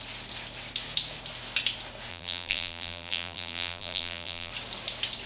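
Water running and splashing in a shower, with irregular wet swishes as a soapy mesh bath sponge is scrubbed over a wet leg.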